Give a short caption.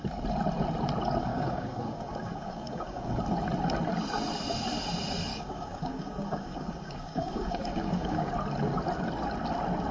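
Scuba diver breathing through a regulator underwater.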